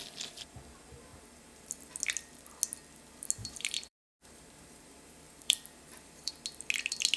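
A lemon half squeezed by hand, giving small wet squishing crackles, then a thin stream of lemon juice pouring from a small jug into syrup in a small pan, with fine dripping crackles densest near the end.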